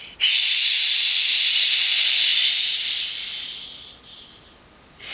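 A loud hiss that starts abruptly about half a second in, after a fainter one, then fades away over the next three seconds or so.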